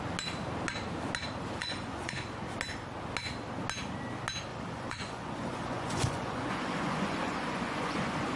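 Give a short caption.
A sharpened wooden stake being hammered into the ground with the back of a metal blade.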